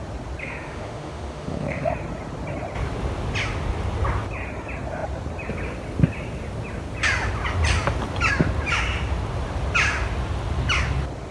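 Birds calling in the woods: scattered short calls, growing into a quicker, louder series in the second half. Two sharp clicks fall in the middle.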